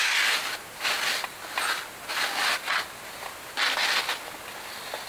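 A hand sweeping loose sawdust off a tabletop: a series of short brushing strokes, about seven of them with brief pauses in between.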